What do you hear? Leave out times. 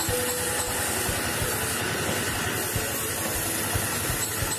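Motor-driven wood lathe running steadily with a fast rattling clatter, and the hiss of sandpaper held against the spinning wooden spindle, coming and going as it is pressed on.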